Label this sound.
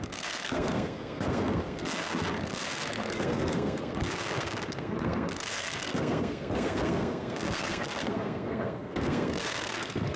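firework cake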